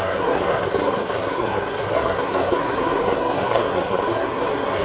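Heavy machine-shop machinery running: a steady mechanical drone with several steady whining tones over it, and no knocks or cutting impacts.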